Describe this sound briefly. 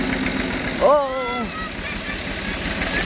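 Tractor engine running while it drags a loaded trolley over by ropes.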